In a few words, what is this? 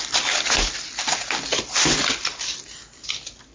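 packaging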